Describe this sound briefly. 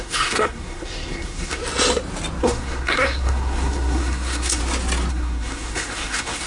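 A half-frozen Slurpee being sucked up through a straw from a plastic cup: scattered crackles and clicks.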